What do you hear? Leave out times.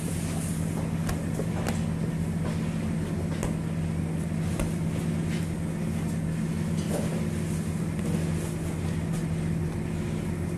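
A steady low mechanical hum, with a few short, sharp clicks scattered through it.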